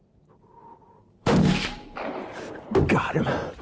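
A single gunshot about one and a half seconds in, sudden and very loud with a short ring-off, fired from a hunting blind; the shot heart-shoots the whitetail buck. Excited breathing and voice follow.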